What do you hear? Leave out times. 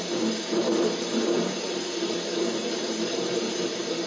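Water running and splashing in a paludarium during its simulated rainstorm: a steady rushing.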